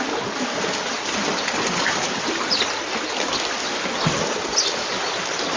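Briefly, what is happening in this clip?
Steady wash of calm sea water lapping against shore rocks.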